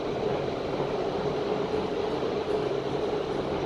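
Steady hum and even rush inside a KONE MonoSpace machine-room-less traction elevator car as it travels in the shaft.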